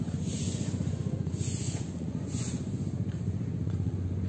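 A vehicle engine idling steadily close by, a low continuous rumble. A few short hissing scrapes come about a second apart.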